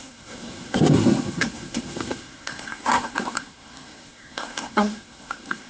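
Scattered clicks and knocks of horizontal window blinds being handled and opened, the loudest about a second in.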